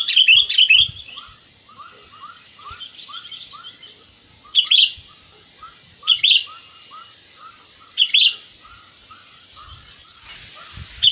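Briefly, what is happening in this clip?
Sooty-headed bulbuls (kutilang) calling.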